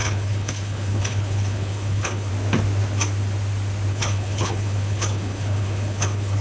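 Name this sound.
clock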